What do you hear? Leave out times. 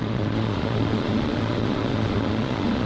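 Steady hum and hiss of room air conditioning, even and unchanging.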